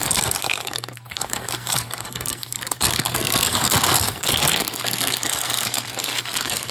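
Thin plastic zip-top bags crinkling and rustling as they are handled, in irregular crackles with small clicks.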